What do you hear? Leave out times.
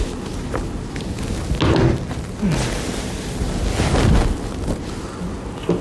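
A person moving about a room.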